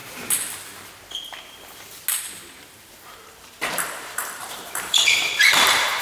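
Table tennis balls clicking off bats and tables during doubles rallies, the hits echoing in a large hall. A few scattered hits at first, then a faster, louder run of exchanges near the end.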